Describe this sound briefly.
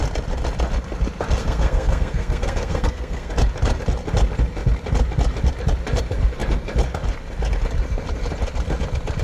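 Summer toboggan sled running fast down a steel trough track, a continuous rumble and rattle of the sled on the metal channel.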